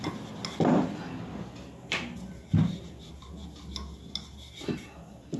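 Wooden rolling pin rolling out a small round of dough on a hard tabletop, a soft rubbing with a few short knocks of the pin against the table, the loudest about a second in.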